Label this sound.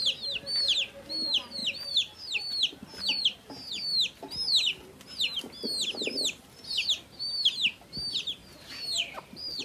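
chick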